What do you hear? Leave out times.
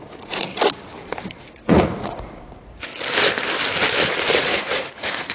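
A cardboard box being opened by hand: a few sharp clicks and knocks of the flaps and packaging.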